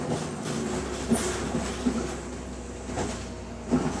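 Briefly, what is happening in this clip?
Inside a BredaMenarinibus Monocar 231 CU natural-gas city bus under way: the engine's steady hum, with the body and doors rattling.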